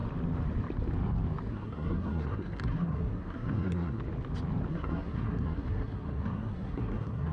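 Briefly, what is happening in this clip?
Wind rumbling on an action camera's microphone over water sloshing against a kayak's hull, with a few short splashes.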